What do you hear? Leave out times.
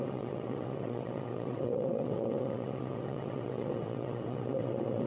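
Synology DS1821+ eight-bay NAS running: a steady low fan hum.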